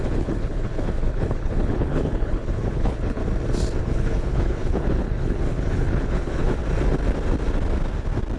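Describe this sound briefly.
Honda NC750X parallel-twin engine running steadily at cruising speed with wind and road noise, picked up by a camera mounted on the motorcycle.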